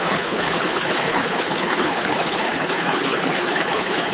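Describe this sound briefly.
Shallow stream rushing over rocks and a small step of cascades.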